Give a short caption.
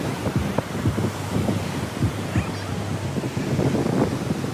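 Surf breaking and washing up a sandy beach, mixed with wind buffeting the microphone.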